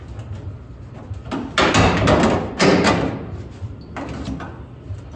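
A sheet-metal patch panel scraping and clanking against the steel floor pan of a 1963 Ford Falcon as it is pressed and worked down into the cut-out opening. There are a few sharp metal knocks, the loudest about one and a half and two and a half seconds in.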